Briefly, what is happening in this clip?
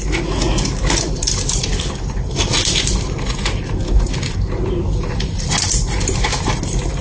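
Red squirrel gnawing a large cedar-pine cone and tearing off its scales: quiet, irregular dry crunches and clicks.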